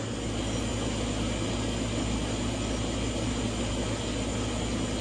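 Pieces of bowfin frying in a pot of grease on a propane fish cooker: a steady sizzling hiss with a constant low hum underneath.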